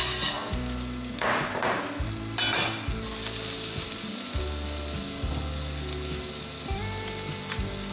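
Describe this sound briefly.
Food sizzling in a hot stainless steel wok as it is stir-fried, with a metal spatula repeatedly scraping and clicking against the pan.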